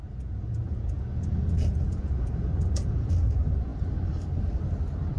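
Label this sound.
car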